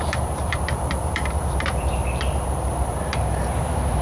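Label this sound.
headlight assembly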